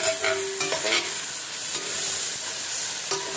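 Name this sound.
stir-frying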